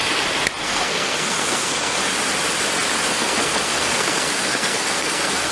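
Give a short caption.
Steady rushing of water.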